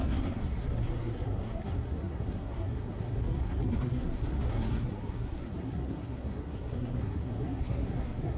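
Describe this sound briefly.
Scania OmniLink city bus heard from the driver's seat while under way: a steady heavy low rumble of engine and road, with a drivetrain note that slides slowly up and down in pitch as the bus speeds up and slows. A few short knocks and rattles come from the bus body.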